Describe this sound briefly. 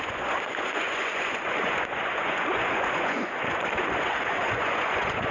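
Shallow stream running steadily, with uneven splashing and rustling as a hand net is shoved and worked through the bamboo-grass bank at the water's edge to drive shrimp into it.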